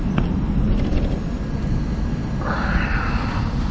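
Steady low outdoor rumble, with a single sharp click about half a second in and a brief hiss near the three-second mark.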